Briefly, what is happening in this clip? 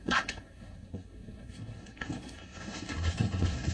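A small dog moving about during a scent search: light paw steps and rustling.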